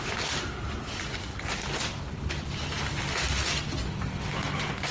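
Near-quiet room with a faint steady hum and a few soft paper rustles, Bible pages being turned as a verse is looked up.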